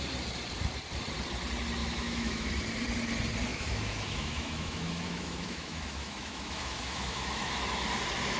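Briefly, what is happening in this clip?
Traffic on a wet street.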